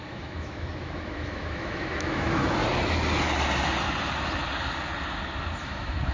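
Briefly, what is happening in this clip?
A motor vehicle passes close by.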